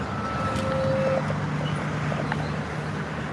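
A fire engine's diesel engine running with a steady low drone as the truck moves slowly along the street, with a car passing close by.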